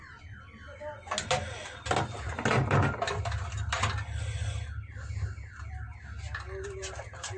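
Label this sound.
handling noise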